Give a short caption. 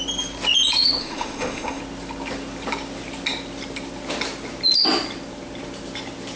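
Capuchin monkey drinking water from a glass: a few short slurping sips, with small clicks and taps of the glass against its mouth and hands in between.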